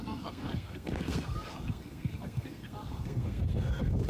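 Distant voices of young players calling out on an open pitch, over low wind rumble on the microphone, with a sharp knock about a second in.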